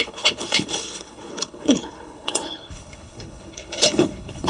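Irregular metal clicks and knocks from a hand ratchet and socket working on the securing screws of an engine's crank carrier and case half. The loudest clicks come about four seconds in.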